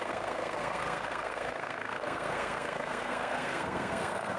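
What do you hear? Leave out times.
Eurocopter EC135 air-ambulance helicopter hovering low and setting down to land: steady, loud rotor and turbine noise.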